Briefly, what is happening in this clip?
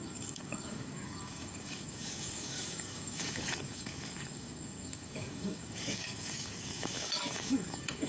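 Flat steel bar knocking rapidly against the thick root base of a Ficus microcarpa bonsai to split the overgrown roots.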